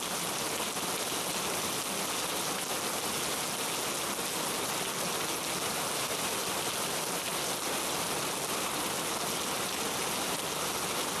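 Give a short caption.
Steady rain, used as a background ambience track: an even hiss of falling rain that holds the same strength throughout.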